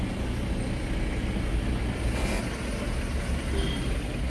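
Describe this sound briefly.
Van engine and road noise heard from inside the cabin while driving: a steady low drone, broken now and then by short knocks and rattles.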